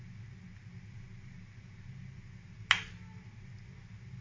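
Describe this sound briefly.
Metal spoon clinking against a ceramic bowl and plate while spooning yogurt.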